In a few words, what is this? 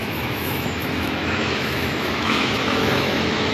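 engine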